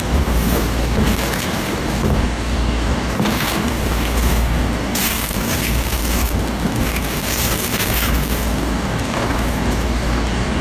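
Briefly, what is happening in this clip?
Plastic bubble wrap and packaging crinkling and rustling in bursts as wrapped items are handled in a cardboard box, with a few sharp taps and knocks.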